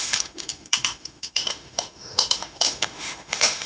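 Light, irregular clicks and taps of small plastic toy figures being handled and set down on carpet, the loudest click near the end.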